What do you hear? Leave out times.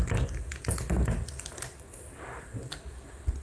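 Thin protective plastic film being peeled off a graphics card's plastic fan shroud, crackling and crinkling in irregular spurts.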